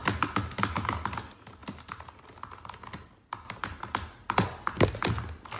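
Fast typing on a laptop keyboard: a rapid, uneven run of key clicks that thins out in the middle and picks up again later.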